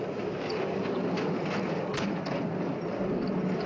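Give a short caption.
7¼-inch gauge electric ride-on train running along its track.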